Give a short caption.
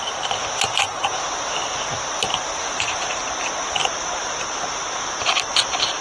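Steady high-pitched chorus of night insects, with a few sharp clicks scattered through it.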